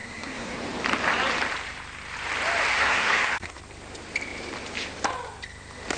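Crowd applauding, loudest from about one to three and a half seconds in and cut off suddenly. Sharp pops of a tennis ball struck by rackets come just before the applause and again in the last couple of seconds.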